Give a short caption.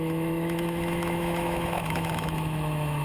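BMW K1300R inline-four engine heard from the rider's seat, revs climbing and falling as the bike rides through the bends.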